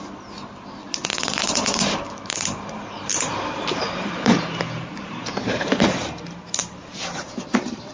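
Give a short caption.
Utility knife cutting clear packing tape on a cardboard box.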